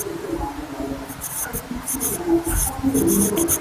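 Pen writing on lined notebook paper: a faint scratching that comes in short, irregular bursts with the strokes of the letters.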